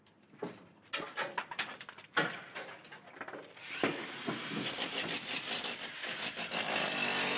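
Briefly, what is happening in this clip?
A few separate knocks on brick from a hand hammer.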